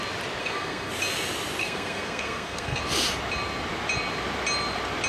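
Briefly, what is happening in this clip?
Distant Amtrak Surfliner passenger train approaching, its low rumble mixed with a steady wash of noise.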